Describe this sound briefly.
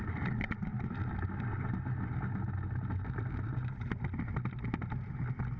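DN iceboat's steel runners rumbling and humming over the ice at speed, with wind.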